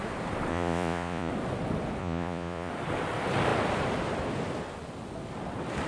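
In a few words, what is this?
ocean waves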